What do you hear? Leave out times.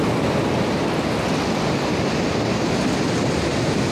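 Atlantic Ocean surf breaking just offshore and washing over the shallow beach.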